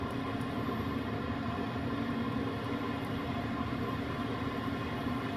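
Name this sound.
torch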